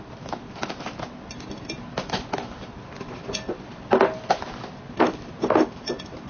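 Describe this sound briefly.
Glass storage jars, bamboo lids and plastic laundry containers being handled: an irregular series of sharp clicks, taps and knocks as lids are lifted, set down and closed, with two brief silent breaks.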